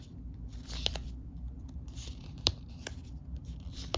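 Small board-game cards being handled and sorted by hand: cards sliding and rubbing against each other, with a few sharp clicks as they snap apart.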